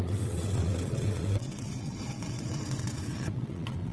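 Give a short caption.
Mechanical workshop noise from metal repair work on a truck chassis: a steady hiss with a low hum and a few light clicks, changing abruptly several times.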